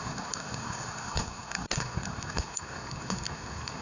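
Wood campfire crackling, with sharp irregular pops over a soft hiss; the loudest pops come about one and a half seconds in and again past two and a half seconds.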